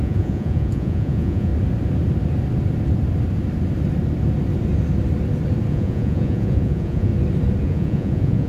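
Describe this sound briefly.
Steady cabin noise inside a Boeing 787-8 in flight: a loud low rumble of airflow and its Rolls-Royce engines, with a faint steady hum over it.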